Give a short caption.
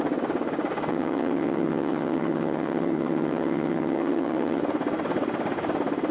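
Helicopter engine and rotor noise.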